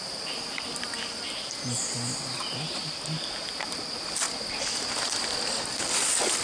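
Steady high-pitched drone of forest insects, with scattered sharp clicks and a short rustle near the end from handling things on the ground, and a faint low voice about one and a half seconds in.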